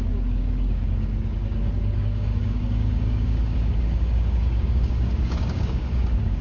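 Scania K230UB bus's engine and ZF automatic gearbox running steadily while under way, heard from inside the passenger saloon, with a short rattle about five and a half seconds in.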